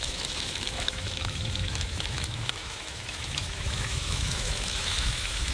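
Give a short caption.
Chicken pieces sizzling in hot butter in an aluminium kazan over a wood fire, with scattered crackles.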